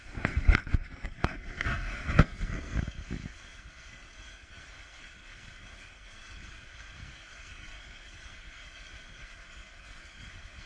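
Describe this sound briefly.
Bicycle-powered hand grain mill grinding buckwheat, a steady mechanical whirring and rumble from the pedalled drive and the turning burrs.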